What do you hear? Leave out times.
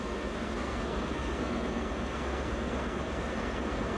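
Double-headed diesel freight train, a Class 60 locomotive leading with a Class 66 behind, running slowly: a steady engine and wheel noise that grows slightly louder as it approaches.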